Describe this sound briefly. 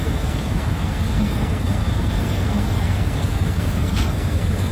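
Scania P truck's diesel engine idling steadily: a low, even rumble with a faint steady high whine above it.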